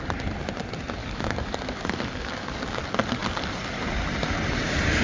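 Heavy rain falling, with many separate drops ticking on a surface. Near the end a louder rushing noise swells up.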